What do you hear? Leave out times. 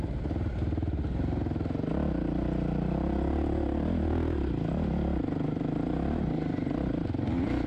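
Dirt bike engine running up close under changing throttle.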